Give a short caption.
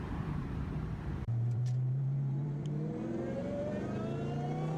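Supercharged 4.6-litre V8 of a 2003–2004 SVT Cobra pulling hard in several short clips, the later ones with an Eaton roots blower: engine note and supercharger whine climb in pitch and fall back at each gear change.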